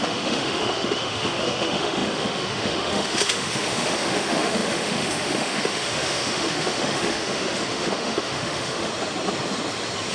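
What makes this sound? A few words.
steam train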